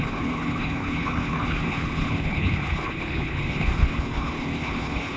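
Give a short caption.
Quad bike (ATV) engine running under way on a dirt trail.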